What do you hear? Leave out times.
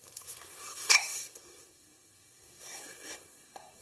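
A metal ladle stirring and scraping minced meat and liver in an aluminium pressure cooker.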